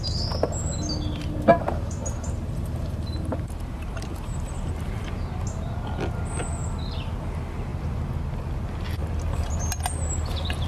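Hand-cranked cast-iron meat grinder being worked, giving scattered irregular clicks and knocks, the sharpest about one and a half seconds in, with small birds chirping in the background.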